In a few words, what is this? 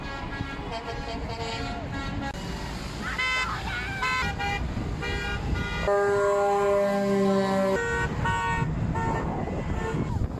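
vehicle horn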